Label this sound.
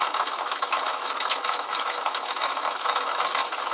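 drainpipe water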